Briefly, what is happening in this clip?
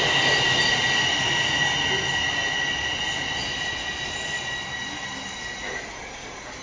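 A Bombardier Toronto Rocket subway train pulling into a station platform.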